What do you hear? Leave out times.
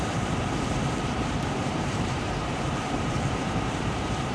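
Steady road noise inside a car's cabin cruising at highway speed, about 60 mph: a continuous low rumble of tyres and engine with a wash of wind.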